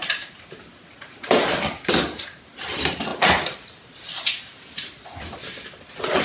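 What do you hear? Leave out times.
Fingerboard clattering on homemade cardboard ramps: irregular clacks and knocks as the small board's deck and wheels hit and land on the cardboard, with short rolling stretches in between.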